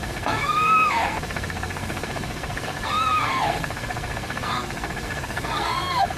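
Newborn kitten mewing: three short high-pitched cries, each rising then falling in pitch, about three seconds apart, with a brief faint squeak between the second and third.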